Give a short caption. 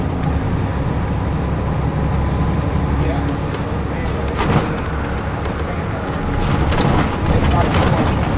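Inside a 2002 MCI D4000 coach under way: its Detroit Diesel Series 60 engine runs with a steady low rumble under road and tyre noise.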